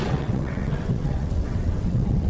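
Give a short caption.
Thunderstorm.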